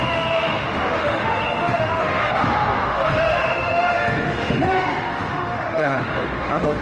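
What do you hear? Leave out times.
Basketballs bouncing on a hardwood gym court during a youth basketball game, amid a steady din of many overlapping voices from players and spectators, echoing in a large gym.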